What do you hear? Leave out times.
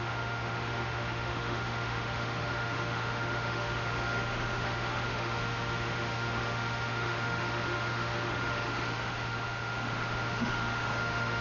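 A steady mechanical hum, like a fan or motor running.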